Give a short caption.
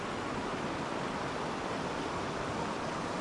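Small mountain creek's water running steadily, a continuous rushing hiss.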